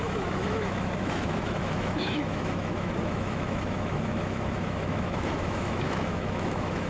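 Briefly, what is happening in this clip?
Pickup truck engine idling steadily.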